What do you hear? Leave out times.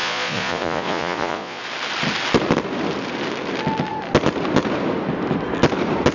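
Aerial fireworks display: shells bursting in a long run of sharp bangs over a continuous hissing wash.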